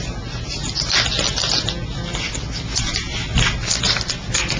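Scattered light clicks and rustles of fly-tying tools and materials being handled at the vise, the sharpest click about a second in and a few more near the end.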